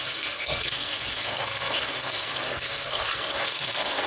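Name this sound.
frying onions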